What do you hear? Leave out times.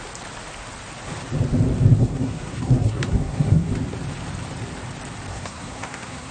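Heavy rain falling steadily against a window.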